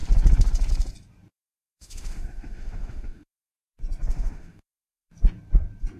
dh flutter collection
I took a plastic ruler and went crazy with it in front of my microphone.